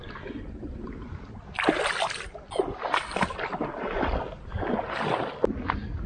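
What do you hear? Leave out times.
Shallow sea water splashing and sloshing in several short bursts as hands work in it.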